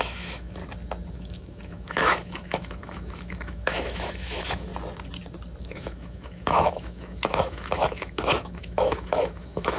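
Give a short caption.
Close-miked eating: a person chewing mouthfuls of soy-marinated raw fish and rice, with scattered short clicks and taps of wooden chopsticks against a plastic takeout bowl.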